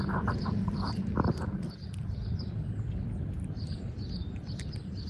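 Baby squirrel chewing a grape held in its paws close to the microphone: soft, wet clicks and small smacks.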